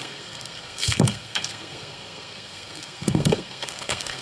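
Plastic food packaging handled and set down on a wooden table: short bursts of crinkling and clatter about a second in, again past three seconds, and near the end.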